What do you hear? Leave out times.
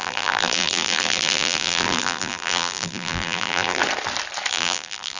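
Hands squeezing and kneading crunchy slime packed with cut plastic straw pieces and beads, giving rapid crackling and popping clicks.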